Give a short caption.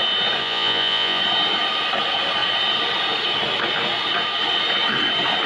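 Electric hand mixer running steadily at one speed, its beaters working through cake batter, with a constant high motor whine.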